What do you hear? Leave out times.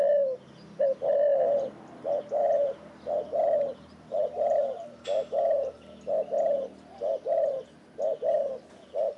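Spotted dove giving its bowing courtship coo.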